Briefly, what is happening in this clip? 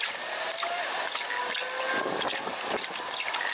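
Canoe paddle strokes dipping and pulling through creek water, with splashing and dripping, over a dense crackle of fine clicks.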